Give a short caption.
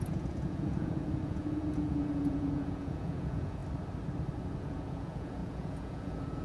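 Cockpit noise of the Piaggio P180 Avanti's twin Pratt & Whitney Canada PT6A turboprops running at low taxi power: a steady low rumble with a faint hum, heard from inside the cockpit.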